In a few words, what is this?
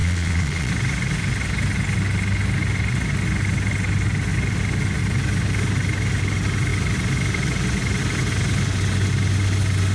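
combine harvester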